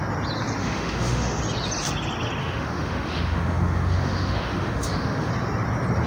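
Outdoor ambience: steady low background noise with a few faint, scattered bird chirps.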